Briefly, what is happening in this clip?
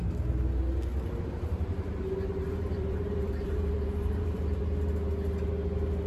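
Route bus engine running with a heavy low rumble, heard from inside the bus.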